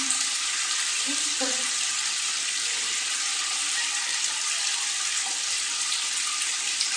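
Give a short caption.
Water running steadily from a tap in a tiled bathroom.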